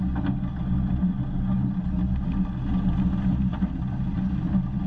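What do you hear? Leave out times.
Steady low rumble from the cab side of the 15-inch-gauge steam locomotive 'Northern Rock', with no clear exhaust beat and a few faint clicks.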